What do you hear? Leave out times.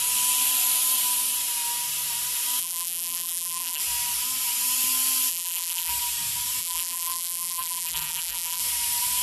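A motor running steadily, with a loud hiss and a steady whine.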